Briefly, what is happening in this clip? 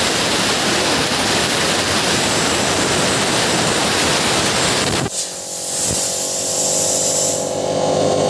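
Plasma cutter cutting steel plate: a steady buzzing hum.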